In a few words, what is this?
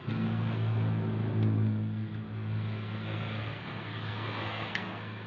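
engine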